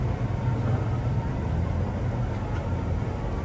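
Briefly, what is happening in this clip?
Steady low rumble of background noise.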